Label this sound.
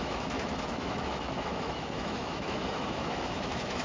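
freight train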